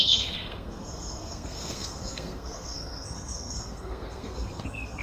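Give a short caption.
Birds singing.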